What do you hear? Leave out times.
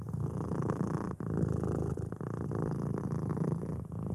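Domestic cat purring close up.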